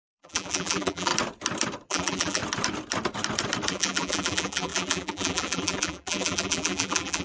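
Manual typewriter keys striking in fast runs of about eight clacks a second, starting just under half a second in, with a few brief pauses between runs.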